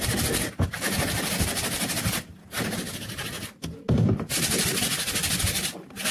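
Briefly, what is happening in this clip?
Sandpaper on a sanding block worked hard over the wooden stock of a Yugoslav M48 Mauser rifle.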